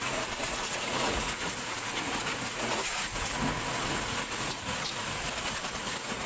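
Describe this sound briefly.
Pressure washer spraying water over a car's engine bay.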